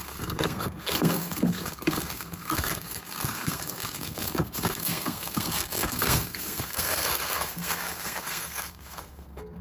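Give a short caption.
Clear plastic wrap being torn and peeled off a cardboard retail box, crinkling and crackling, with scattered sharp taps and knocks as the box is handled.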